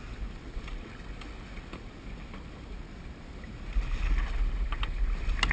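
Wind buffeting the camera microphone and water moving along the boat's side, a low rumble that grows louder about three and a half seconds in. Near the end a few sharp splashes come as a hooked fish thrashes at the landing net.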